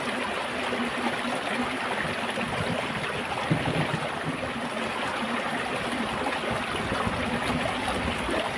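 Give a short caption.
Small shallow stream running and trickling over rocks, a steady babble of water, with a few light splashes from people moving in it.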